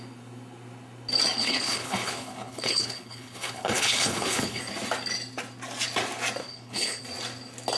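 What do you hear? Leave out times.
Kittens batting around inside a cardboard soda-can carton on a wooden floor.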